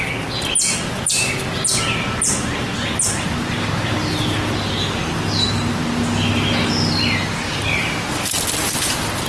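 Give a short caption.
Small birds chirping over a steady outdoor background.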